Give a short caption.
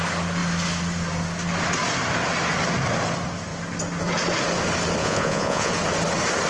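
Hydraulic excavator's diesel engine running steadily under load as its demolition grapple tears into the building, with crunching and clattering of sheet metal and debris.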